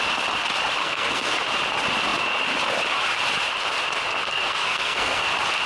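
Rain pattering on a tent, many small drop hits over a steady hiss, with a steady high-pitched tone running underneath.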